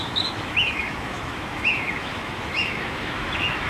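Short, high bird chirps, about one a second, over steady outdoor background noise.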